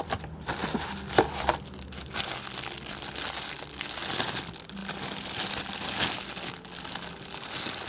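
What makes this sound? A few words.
plastic bag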